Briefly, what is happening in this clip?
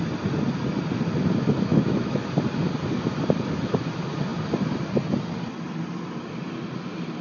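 Inside a car: the engine and road rumble carry an uneven low noise that swells and eases.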